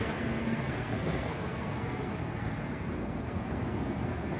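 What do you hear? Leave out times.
City street traffic: cars and vans passing on the road with a steady rumble of road noise.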